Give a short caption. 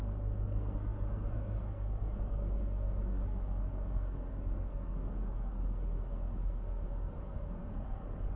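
A car driving on a city street, heard from inside the cabin.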